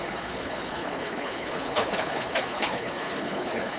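Changing the projected slide during a lecture: a quick run of about five light clicks about two seconds in, over steady room and projector hiss.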